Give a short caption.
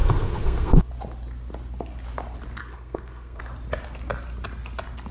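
A dog gnawing a raw lamb leg.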